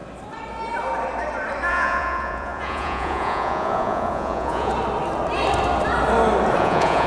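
Several voices shouting drawn-out calls that echo in a large hall, over a steady low hum.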